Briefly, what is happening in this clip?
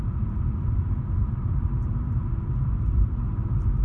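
Steady low rumble of tyre and engine noise inside a Volkswagen Polo's cabin, cruising on a motorway.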